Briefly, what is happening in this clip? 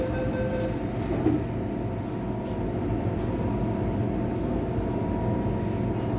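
MTR M-Train doors closing.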